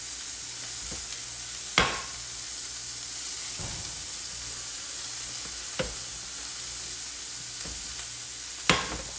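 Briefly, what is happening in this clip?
Diced onions frying in olive oil in a nonstick skillet: a steady sizzle, the onions just starting to brown. A few sharp knocks of the pan break through.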